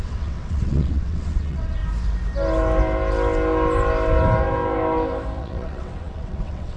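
A train air horn sounds one long blast of about three seconds, several steady tones together forming a chord.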